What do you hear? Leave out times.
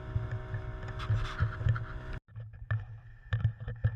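Outboard motor running steadily at speed.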